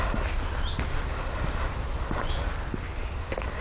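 Footsteps on a paved path, a sharp tick for each step, over a steady low rumble.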